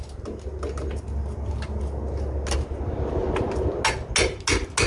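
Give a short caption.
Hand hammer striking in quick runs.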